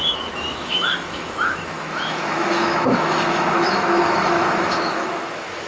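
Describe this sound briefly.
Rural outdoor ambience: small birds chirping and trilling in short scattered calls over a steady high-pitched insect drone.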